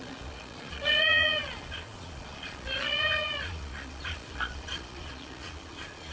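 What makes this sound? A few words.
animal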